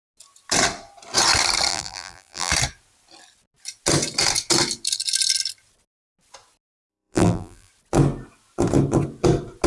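Handling noise of a small die-cast toy car and a cardboard box: a string of sharp knocks and scrapes, then about five knocks of hands on the cardboard tray near the end.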